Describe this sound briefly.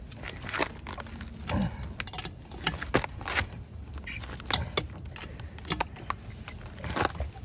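Hand socket ratchet clicking in short runs as the lug nuts on a travel-trailer wheel are tightened, with light metallic clinks of the tool on the nuts.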